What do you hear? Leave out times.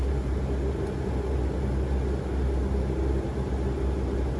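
Turboprop airliner's engines and propellers running steadily at taxi power, heard from inside the cabin as a low, even drone.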